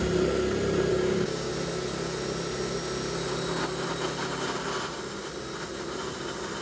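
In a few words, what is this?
circular saw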